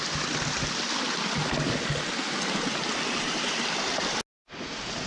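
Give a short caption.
Small mountain stream running and splashing over loose rocks.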